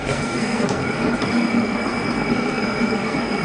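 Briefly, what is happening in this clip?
Cobbo 7 kitchen robot running at speed 3, its motor turning the blade to stir and heat butter, brown sugar, water and cocoa to 90 °C. A steady mechanical whir with a few steady high tones over it.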